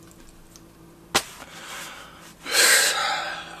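A man's single loud, noisy breath lasting about a second, coming after a sharp click. He starts speaking right at the end.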